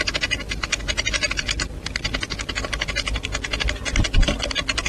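Rapid, faint dry clicking and tapping of a small animal feeding at a forest seed feeder, many light taps a second with a short pause partway through and a soft knock near the end.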